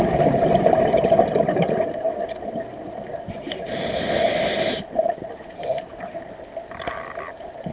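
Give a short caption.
Scuba diver breathing through a regulator underwater.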